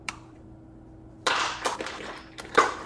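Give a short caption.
Small clear plastic parts bag crinkling and rustling in the hands.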